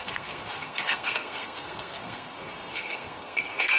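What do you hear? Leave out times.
Small clicks and rustles of a light aluminium soda-can burner being handled and set on a flat stone.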